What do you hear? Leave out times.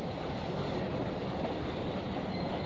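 Railway passenger coach rolling along the track: a steady rumble of wheels on rail.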